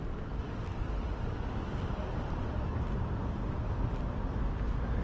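Steady road traffic from the surrounding city streets: an even low rumble of cars with no single vehicle standing out.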